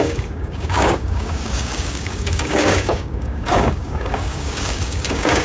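Wood chips being shovelled into a metal wheelbarrow: a spade scraping into the chip pile and the chips landing, in five or six separate strokes about a second apart.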